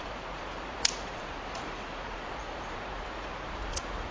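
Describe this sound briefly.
Sharp wooden clicks and knocks of sticks and split wood being handled and laid on a fire pit.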